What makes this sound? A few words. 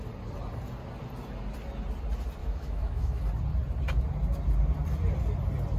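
city noise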